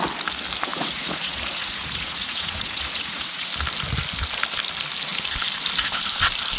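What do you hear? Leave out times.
Food frying in olive oil in a pan.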